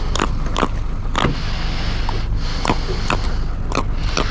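A run of irregular sharp knocks and taps, roughly two a second, over a steady low rumble.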